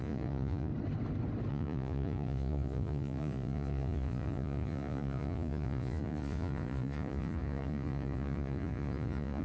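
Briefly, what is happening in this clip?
Steady drone of an Ashok Leyland truck's diesel engine and road noise, heard from inside the cab while driving.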